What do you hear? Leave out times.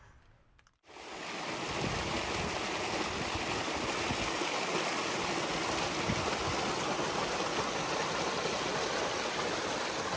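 A small stream running over rocks.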